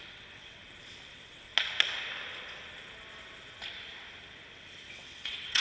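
Hockey pucks shot at a goaltender: a sharp crack of stick on puck and, a moment later, the puck hitting the goalie, echoing off the rink. This happens twice, about one and a half seconds in and again near the end, with a lighter knock in between.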